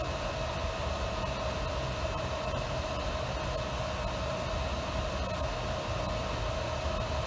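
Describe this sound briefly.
Cooling fan of a freshly powered-up chiller controller running steadily: an even whir with a held whine.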